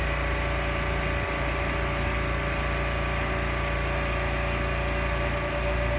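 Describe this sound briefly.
Road traffic noise.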